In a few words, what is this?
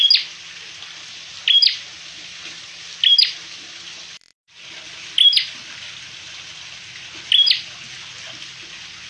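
tailorbird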